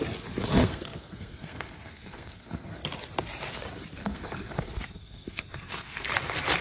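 Footsteps and hands in dry forest leaf litter: scattered crackles and snaps of dry leaves and twigs, with a louder knock about half a second in and a busier stretch of crackling near the end.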